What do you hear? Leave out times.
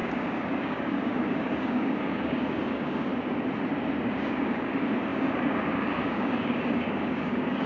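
Jet engines of a FedEx wide-body freighter taxiing at low power: a steady rushing noise with a low hum that slowly rises in pitch and grows a little louder.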